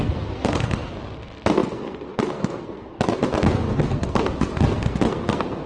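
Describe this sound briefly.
Fireworks display: a dense, rapid barrage of aerial shell bursts and bangs.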